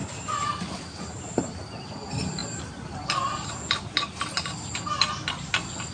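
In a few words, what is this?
mortar and pestle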